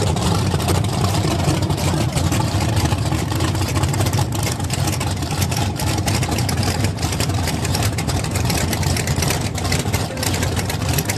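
Race-car engines idling loudly with a steady low rumble, with no revving.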